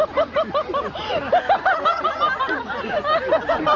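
A flock of chickens clucking, many short overlapping calls from several birds at once.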